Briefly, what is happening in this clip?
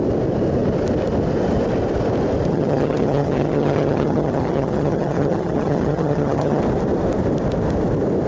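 Steady wind rush on the microphone of a Triumph Sprint ST 1050 motorcycle riding along at road speed.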